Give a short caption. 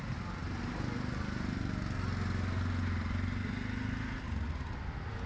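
Street traffic.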